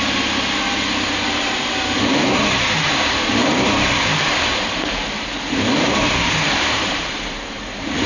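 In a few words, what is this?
car engine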